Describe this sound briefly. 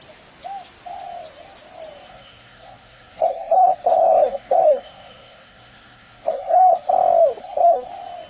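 Spotted dove cooing.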